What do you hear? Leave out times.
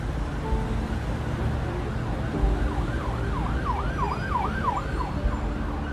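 Road traffic rumbling steadily.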